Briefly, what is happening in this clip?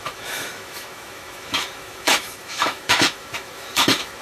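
Plastic DVD cases clacking and tapping as they are handled: a handful of sharp clicks.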